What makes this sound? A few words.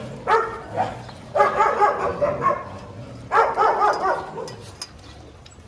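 dog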